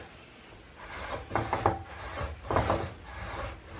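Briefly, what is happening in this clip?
Steel rear sprocket and its bolts being fitted to a pitbike wheel hub by hand: a string of irregular metal-on-metal scrapes and rubs with light clinks as the sprocket is worked onto its seat.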